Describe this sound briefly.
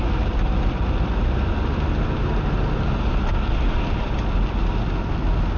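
Steady road noise of a car driving along a city street: a low rumble with tyre hiss.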